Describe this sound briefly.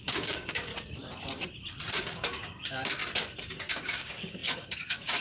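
Irregular clicks and metallic taps from hand work on stainless steel kitchen fittings.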